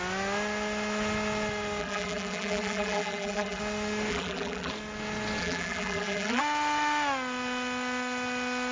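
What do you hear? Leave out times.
RC airplane's motor whining steadily in flight, heard from a camera mounted on the plane.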